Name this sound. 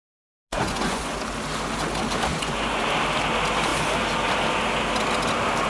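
motorboat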